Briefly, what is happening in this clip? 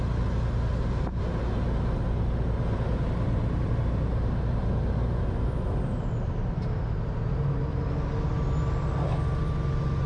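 Peterbilt 379 semi-truck's diesel engine running steadily, a loud continuous low rumble that shifts a little in pitch a few times.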